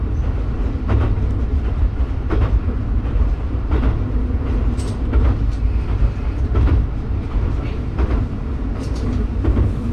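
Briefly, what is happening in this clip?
Diesel railcar running along single track, heard from inside the cab: a steady engine drone under irregular clacks of the wheels over rail joints.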